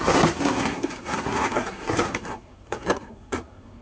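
Hot Wheels cars in plastic blister cards clattering and crackling against each other as they are rummaged through in a bin: a dense run of rustling and clicks for about two and a half seconds, then a few single clicks as one card is pulled out.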